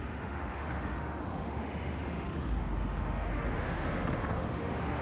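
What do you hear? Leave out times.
Road traffic passing close by: a steady rush of tyres and engines, with several cars in turn swelling and fading as they go past.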